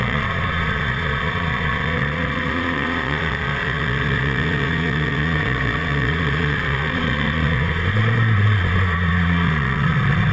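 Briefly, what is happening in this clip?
Motorcycle engine running at track speed as heard from a camera mounted on the bike, with steady wind rush.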